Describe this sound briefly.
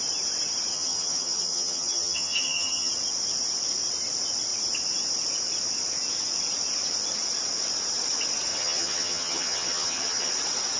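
Steady high-pitched insect chorus.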